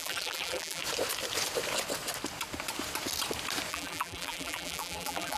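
Close-miked chewing and lip-smacking of a person eating cooked lobster: a fast, irregular run of sharp clicks, several a second.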